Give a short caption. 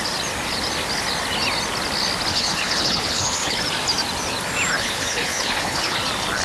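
Black-headed gulls and other birds calling: many short, distant calls scattered over a steady outdoor hiss, with occasional bursts of rapid, high ticking notes.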